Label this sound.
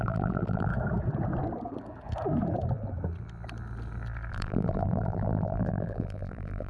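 diver bubbles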